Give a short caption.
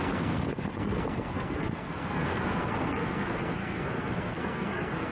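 Gale-force bura wind buffeting the microphone in gusts, with rough waves slapping against a harbour pier.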